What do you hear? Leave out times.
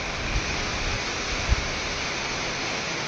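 Steady rushing of a waterfall.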